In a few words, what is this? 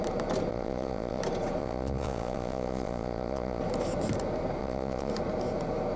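car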